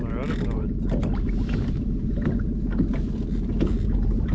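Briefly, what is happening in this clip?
Boat motor running steadily at trolling speed, a constant low hum, with scattered clicks and knocks as a fish is handled in the landing net at the rail.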